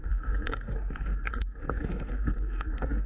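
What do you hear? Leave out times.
Mountain bike ridden through tall grass: a heavy wind rumble on the camera microphone, grass swishing against the bike and camera, and many small rattles and knocks from the bike on the rough track.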